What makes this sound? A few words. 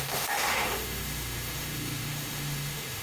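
ladle and wok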